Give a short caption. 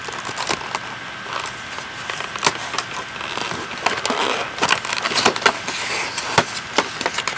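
A makeup-set box being handled and pried open by hand: irregular clicks, snaps and crackles of the packaging, with rustling between them.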